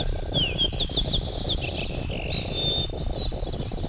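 Wild birds chirping outdoors: many short whistled notes that slide up and down in pitch, over faint background noise.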